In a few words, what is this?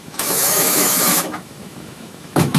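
cordless drill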